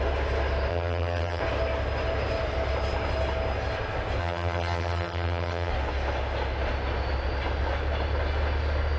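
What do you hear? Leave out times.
Freight train of empty container wagons rolling steadily past, wheels clicking over the rail joints over a continuous low rumble.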